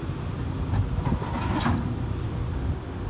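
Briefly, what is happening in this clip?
Manitou MLT 840 telehandler's diesel engine running with a steady whine while the hydraulic boom lowers the bucket to the ground and lifts it again.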